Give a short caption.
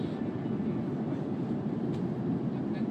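Steady airliner cabin noise: a low, even rumble with no clear pitch.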